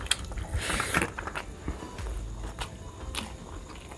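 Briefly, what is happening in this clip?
Eating rice and cabbage curry by hand from a steel plate.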